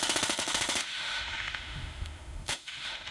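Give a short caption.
Suppressed AR-15 rifle firing on full auto.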